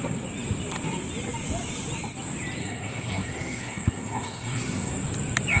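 Rural outdoor ambience: a steady high-pitched insect drone with birds chirping now and then, and a couple of faint clicks.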